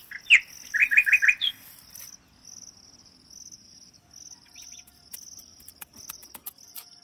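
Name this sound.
birds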